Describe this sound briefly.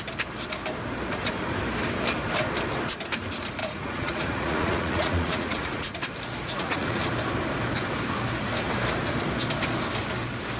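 High-speed packaging machine for frozen hamburger patties running: a loud, steady machine noise with rapid, irregular clicking and clacking.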